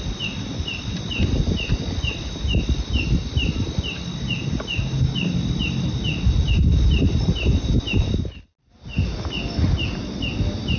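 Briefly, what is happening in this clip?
Outdoor ambience.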